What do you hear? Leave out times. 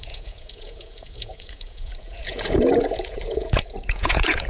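Muffled underwater sound through a GoPro's waterproof housing: water sloshing and bubbling, with a few sharp thumps now and then.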